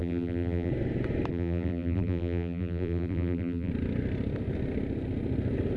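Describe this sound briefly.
Yamaha Grizzly 700 ATV's single-cylinder four-stroke engine running steadily under way on a trail, with a few light knocks from the machine.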